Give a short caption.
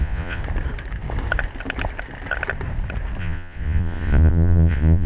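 Mountain bike riding down a dirt singletrack: wind buffeting the microphone over tyre noise on dirt, with frequent clicks and rattles from the bike going over bumps.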